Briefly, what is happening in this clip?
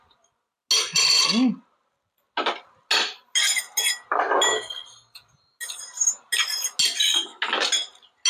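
Metal spoon and fork clinking and scraping against an aluminium baking pan and a plate as cheesy maja blanca is scooped out, in many short, irregular ringing strikes.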